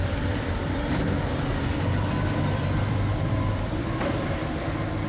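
Steady low rumble of a running vehicle, with a sharp click a little past four seconds in.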